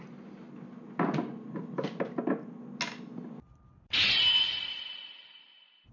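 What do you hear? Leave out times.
Glass bottles and jars knocking and clinking as they are taken out of a fridge, in a quick run of sharp knocks.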